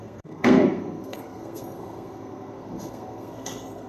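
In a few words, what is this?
spoon and pot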